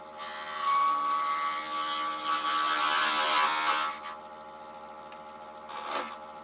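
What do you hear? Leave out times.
Lathe running while a ball-turning jig's cutting bit shapes a resin-cast block into a sphere.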